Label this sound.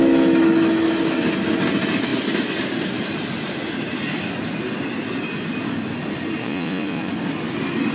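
freight train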